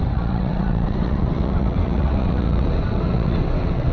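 Motorcycle ridden slowly in traffic: steady engine running under a constant low wind rumble on the microphone.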